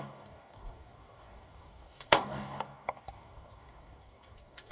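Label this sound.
pistol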